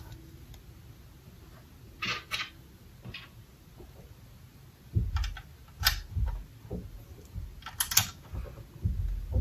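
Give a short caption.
Scattered small clicks and snaps of plastic building bricks being picked up and pressed together.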